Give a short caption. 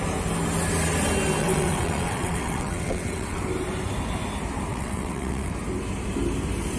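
Motorcycle engines idling.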